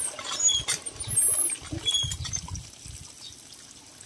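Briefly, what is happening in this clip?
Water from a cast-iron hand pump splashing into a cooking pot as the handle is worked and rice is rinsed under it, with sharp metal knocks from the pump and the pot lid.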